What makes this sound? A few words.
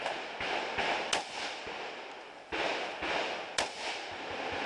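gunshot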